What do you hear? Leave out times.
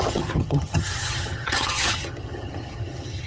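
Paper pages of a coloring book being turned.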